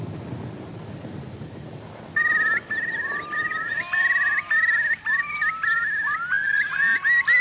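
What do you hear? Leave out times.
A low rumbling noise.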